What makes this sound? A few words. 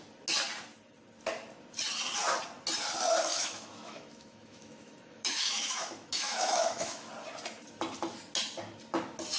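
stirring pot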